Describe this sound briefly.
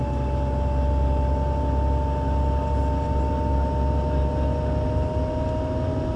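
Solaris Urbino 18 IV articulated city bus under way, its DAF diesel engine and Voith Diwa 6 automatic gearbox running as a steady low rumble with whining tones that slowly rise and fall as the speed changes.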